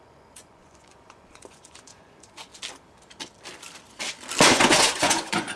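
A stacked pile of household junk (a computer monitor, a vacuum cleaner and circuit boards) toppling onto concrete: scattered knocks and rattles build over a few seconds, then a loud clattering crash about four and a half seconds in, lasting about a second.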